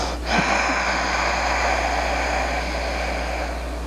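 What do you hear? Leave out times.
A long, slow exhale close to the microphone.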